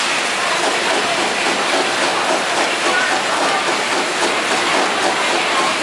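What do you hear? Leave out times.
Automatic bottle capping and filling line running: plastic bottles clattering along the conveyors over a loud, steady mechanical din, with a couple of sharper clicks.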